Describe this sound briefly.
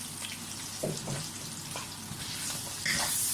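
Chanterelle mushrooms, onion and bell pepper sizzling in hot oil in a wok, stirred with a wooden spatula, with a few scraping strokes.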